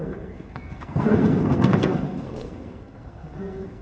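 A person's voice calling out loudly for about a second, a handler's command to a dog running an agility course, over running footfalls on the arena's sand floor.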